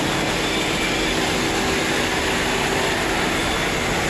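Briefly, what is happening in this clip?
iRobot Roomba robot vacuums running on a hardwood floor: a steady whir of suction motors and spinning brushes, with a faint steady hum.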